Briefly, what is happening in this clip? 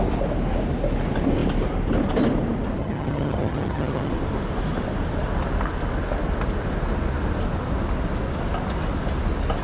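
City street traffic.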